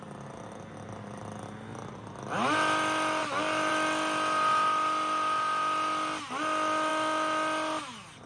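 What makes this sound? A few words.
hedge trimmer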